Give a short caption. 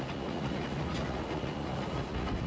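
Narrow-gauge steam locomotive and its coaches running past, the wheels clicking over the rail joints.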